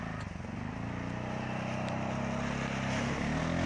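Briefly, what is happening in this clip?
Arctic Cat TRV 700 ATV engine revving hard under load as the quad ploughs through deep muddy water, with water splashing.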